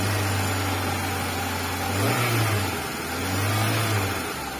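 Kia Visto's four-cylinder petrol engine running just after starting, with a newly replaced timing belt: the engine now fires and runs instead of cranking without compression. Its speed rises briefly twice, a little after two seconds in and again about four seconds in.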